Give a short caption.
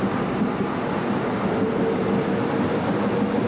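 Electric commuter train running past the platform close by, with the steady noise of its wheels on the rails and a motor hum whose tones slowly shift in pitch.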